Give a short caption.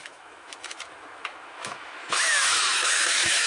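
Oregon CS1500 electric chainsaw, a 15-amp motor driving an 18-inch bar, cutting into a log.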